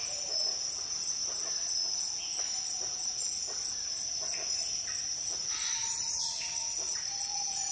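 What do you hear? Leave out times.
Rainforest ambience: insects keep up a steady high drone.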